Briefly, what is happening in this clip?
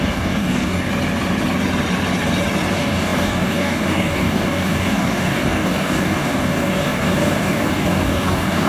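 Kubota combine harvester's diesel engine and machinery running steadily at working speed, a continuous loud drone with layered mechanical whine.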